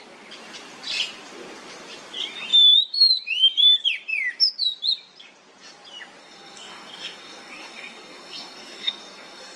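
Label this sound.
magpie-robin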